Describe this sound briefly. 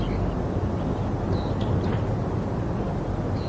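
Outdoor ambience: a steady background hiss with a few brief, high bird chirps scattered through it.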